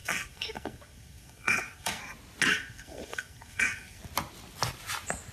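A baby eating banana in a high chair: a string of sharp smacks and clicks, roughly one a second, the loudest about two seconds in.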